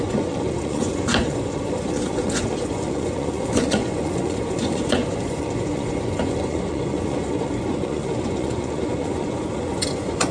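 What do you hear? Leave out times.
Serrated kitchen knife cutting a red bell pepper on a wooden cutting board.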